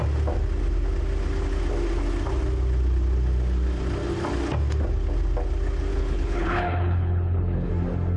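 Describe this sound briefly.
Road traffic.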